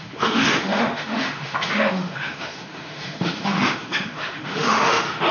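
A fawn Boxer puppy and a beagle play-fighting, heard as dog panting and breathing in short, irregular noisy bursts, loudest near the end.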